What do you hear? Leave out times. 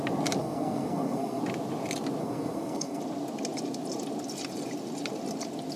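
A steady low rumble with water being poured into a metal mess-kit cup for a flameless chemical heater, along with light clicks and taps of the metal cookware being handled.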